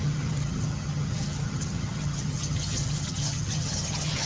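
Steady low rumble of wind on the microphone, with dry leaves crackling and rustling under the macaques. The crackling builds from about one and a half seconds in to a brief louder rustle near the end.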